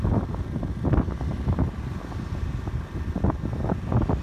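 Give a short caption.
Motorcycle riding along a highway at speed: wind buffets the microphone in irregular low gusts over the running engine and road noise.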